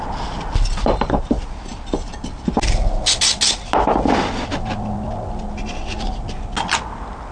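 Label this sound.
aerosol spray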